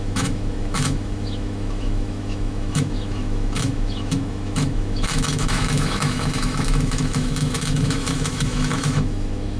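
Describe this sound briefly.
Electric arc welding a bent steel rod.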